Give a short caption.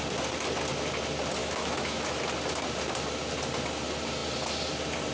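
Diesel air heater running while still warming up, not yet properly at temperature: a steady hum from its combustion fan and burner, with scattered sharp clicks.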